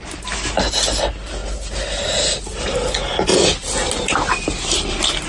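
Eating sounds at a table: chewing and fingers working rice and curry on plates, with irregular rubbing strokes. About three and a half seconds in comes a louder rub as a tissue is wiped across a nose running from hot chilli.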